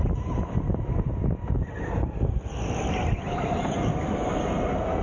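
Onboard sound of an electric go-kart at speed: a motor whine that shifts in pitch over a heavy rumble and rattle from the kart's chassis and tyres on the track. A hiss rises about two and a half seconds in, as the kart takes a corner.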